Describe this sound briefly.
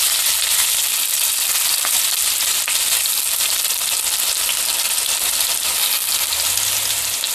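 Chopped onion and green chillies frying in butter in a nonstick pan, a steady sizzling hiss.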